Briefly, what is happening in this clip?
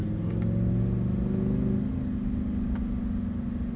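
Lamborghini Huracán Performante's V10 engine, heard from inside the cabin, pulling gently at low speed.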